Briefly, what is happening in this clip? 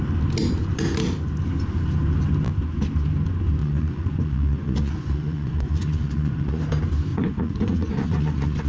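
A steady low hum with a few sharp clinks and knocks of hand tools at work on plumbing.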